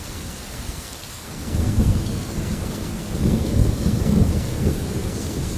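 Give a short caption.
Thunderstorm: rain falling steadily with low thunder rumbling.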